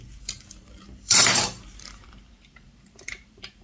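Plastic scale-model kit parts handled with gloved hands: one short scraping rustle of about half a second, a little over a second in, and a few faint light clicks.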